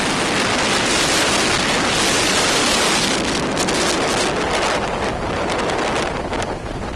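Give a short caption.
Strong storm wind buffeting the microphone, with waves breaking on the lake shore.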